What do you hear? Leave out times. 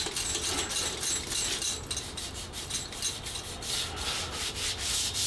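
Sandpaper rubbed by hand in quick back-and-forth strokes over a primed steel bicycle frame tube, feathering out chips and scratch marks in the paint before the next primer coat.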